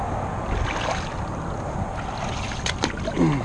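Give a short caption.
Outdoor wind noise and water lapping against a concrete seawall, a steady hiss with some low rumbles.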